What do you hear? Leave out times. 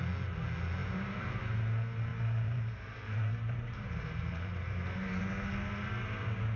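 Mazda MX-5 race car's four-cylinder engine heard onboard at racing speed, its note climbing and falling with throttle and gear changes.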